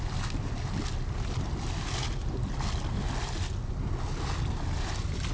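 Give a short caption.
Wind buffeting the microphone over a steady low rumble from the yacht's Volvo Penta IPS drives, which are working to hold the boat still on dynamic positioning, with water churning along the hull.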